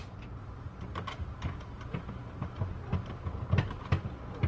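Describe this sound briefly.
Plastic circular knitting machine being hand-cranked round, its needles clicking and clacking unevenly over a low steady rumble.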